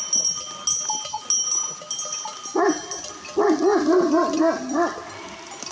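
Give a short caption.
Kangal shepherd dog barking in an alarm at something it has heard or seen.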